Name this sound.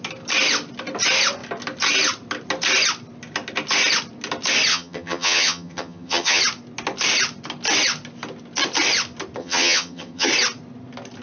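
impact wrench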